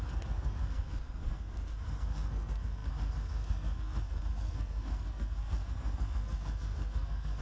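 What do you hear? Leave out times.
Two Providence & Worcester diesel-electric locomotives approaching at the head of a long train, engines working hard with a steady deep rumble.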